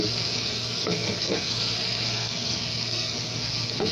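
Wooden spoon stirring rice and vegetables in a hot pot, with a steady sizzle and a few sharp knocks of the spoon against the pot.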